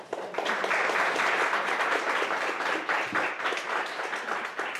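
Audience applauding, starting abruptly and fading away near the end.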